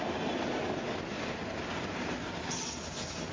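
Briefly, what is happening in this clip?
Freight train of auto-rack cars rolling past.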